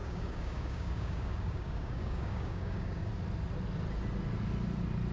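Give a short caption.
Yamaha Aerox scooter's single-cylinder engine running under way, its pitch rising and falling several times as the rider speeds up and eases off, over steady road and wind noise.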